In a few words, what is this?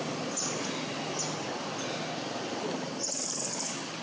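bird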